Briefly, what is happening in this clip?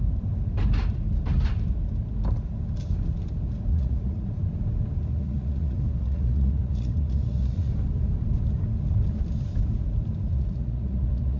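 Car driving, heard from inside the cabin: a steady low rumble of engine and road noise.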